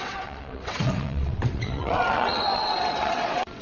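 Volleyball rally in an indoor arena: sharp ball contacts in the first second, the heaviest a low thump about a second in, followed from about two seconds in by loud shouting and cheering that cuts off abruptly shortly before the end.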